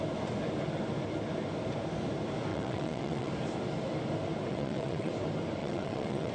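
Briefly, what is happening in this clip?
Boeing 777-224ER cabin noise on final approach: a steady, even roar of the jet engines and the airflow past the fuselage, heard inside the cabin by the window.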